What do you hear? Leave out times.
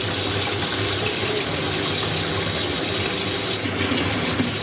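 Beef and shiitake mushrooms simmering and sizzling in a covered pan under a glass lid.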